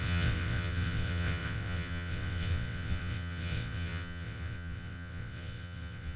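Zero FX electric motorcycle on the move: wind buffeting on the microphone under a faint, steady high whine, with almost no motor noise. The sound eases off over the last few seconds.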